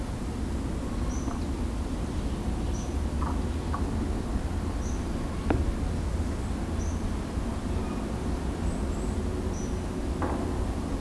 Evangelický kostel, Šonov u Nového Města nad Metují, Provodov-Šonov, Czechia - nahrávka u vstupu do kostela (ambient)
Nahrávka u vstupu do evangelického kostela ve Václavicích.
během festivalu Ars Poetica 2022
Severovýchod, Česko